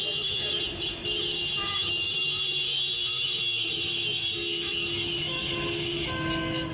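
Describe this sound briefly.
Vehicle horns blaring from a line of farmers' pickup trucks in a protest drive, over street traffic noise.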